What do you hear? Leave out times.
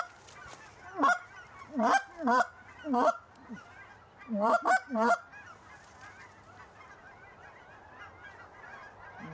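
Canada goose call blown by hand.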